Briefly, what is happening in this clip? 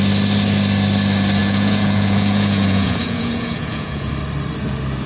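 A JCB Fastrac tractor hauling a loaded silage trailer.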